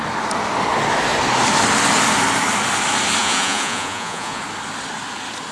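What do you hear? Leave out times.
Small birds chirping in short, scattered calls.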